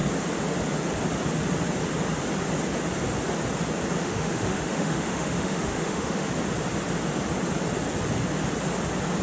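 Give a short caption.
River rapids rushing steadily close by.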